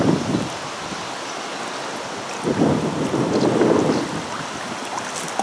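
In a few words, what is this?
wind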